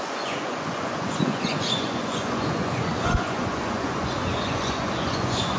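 Steady outdoor background noise with a few faint, short, high chirps and one low thump a little past the middle.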